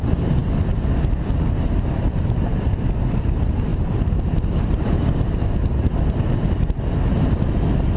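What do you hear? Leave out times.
Steady rumble of wind noise from the airflow rushing over a glider-mounted camera's microphone during hang glider flight.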